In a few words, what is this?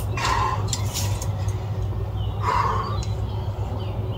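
crow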